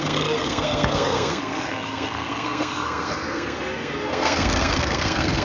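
MotoGP four-cylinder race motorcycle engines being revved hard, the pitch rising and falling again and again with each throttle blip, with a louder surge about four and a half seconds in.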